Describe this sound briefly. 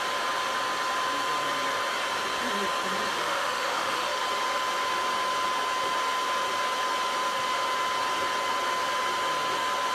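Electric leaf blower running steadily, blowing into the intake of a JetCat P180 model jet turbine to spin it up for an air-assisted start. It is a loud rush of air with a steady whine.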